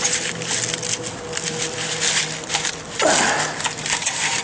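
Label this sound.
footsteps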